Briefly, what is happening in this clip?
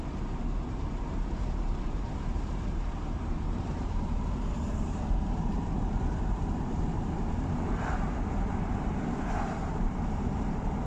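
Road and wind noise inside the cab of a Mercedes Sprinter van driving on a wet road in the rain: a steady low rumble. This is the cab noise with no wind deflectors fitted yet.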